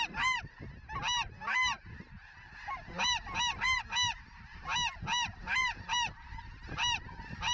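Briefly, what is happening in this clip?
A large flock of snow geese honking.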